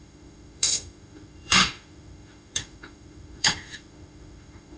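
Metal spoon and fork clinking against a plate while eating: four sharp clinks about a second apart, the loudest about one and a half seconds in.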